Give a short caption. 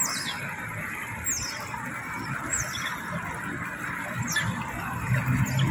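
Canal water rushing and churning past a concrete edge.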